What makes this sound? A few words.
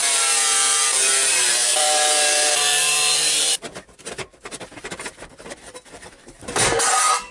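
angle grinder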